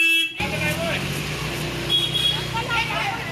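A vehicle horn holding one steady note, cut off abruptly about half a second in. After it, the low steady rumble of a motor vehicle's engine running, with faint voices in the street.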